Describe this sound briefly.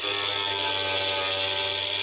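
Ryobi angle grinder running at speed, its disc grinding away a worn plastic traction lug on a MAXTRAX recovery board: a steady motor whine with grinding hiss, its pitch and level shifting a couple of times as the disc works.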